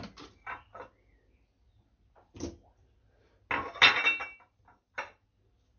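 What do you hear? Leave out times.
Cut potato and carrot pieces tipped off serving dishes into a mixing bowl, clattering and knocking against the dish and bowl. The sound comes in two clusters.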